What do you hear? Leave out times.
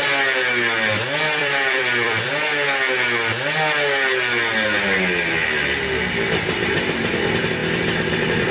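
Suzuki Satria two-stroke single-cylinder motorcycle engine running while its carburettor is being set.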